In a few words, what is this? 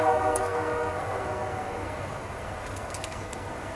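train horn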